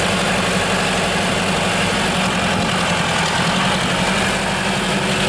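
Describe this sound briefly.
1976 John Deere 510 backhoe's four-cylinder turbo diesel engine running at a steady idle.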